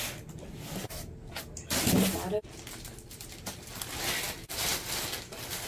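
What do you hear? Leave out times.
Packaging being handled: plastic wrapping rustling and cardboard and parts of a standing desk converter being moved.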